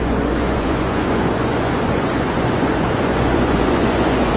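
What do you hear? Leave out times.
Whitewater rapids rushing over boulders: the steady, unbroken noise of fast tumbling river water.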